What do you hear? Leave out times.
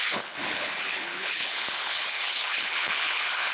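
Fiber laser cutting head cutting sheet steel: a steady, loud hiss of assist gas jetting from the nozzle, with a couple of brief dips as the head moves between cuts.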